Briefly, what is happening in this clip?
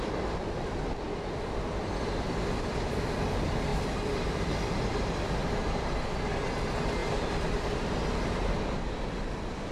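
Cars of a CSX freight train rolling past on the rails, a loud steady rumble of wheels on track.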